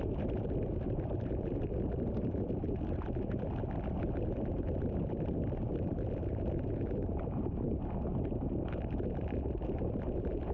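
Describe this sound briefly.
Steady road noise of a car driving on a rain-soaked road, with tyre hiss on the wet surface and wind rumbling on the microphone.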